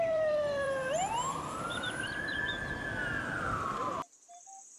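Fire engine siren wailing over road noise: its pitch falls, sweeps back up about a second in, then slowly sinks again. The sound cuts off suddenly about four seconds in, followed by quieter background and a brief click near the end.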